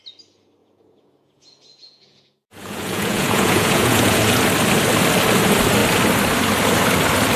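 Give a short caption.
Small birds chirping and calling in short phrases.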